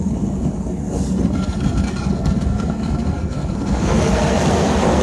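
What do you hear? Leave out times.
TU2 narrow-gauge diesel locomotive's V12 diesel engine running, heard from the cab.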